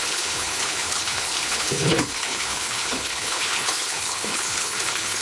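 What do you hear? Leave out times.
Chicken pieces and mushrooms sizzling steadily in a frying pan in a thin watery sauce.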